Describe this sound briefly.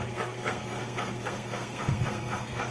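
Fingers massaging a creamy hair mask through wet hair.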